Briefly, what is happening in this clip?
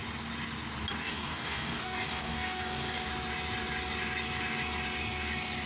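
Diesel engine of a Komatsu PC200 excavator running steadily.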